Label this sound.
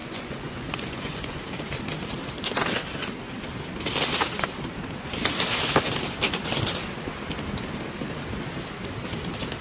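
rustling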